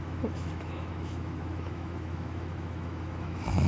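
A steady low hum, then about three and a half seconds in a man's loud snore starts abruptly and runs on past the end.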